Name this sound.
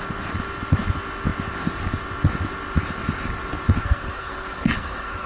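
taps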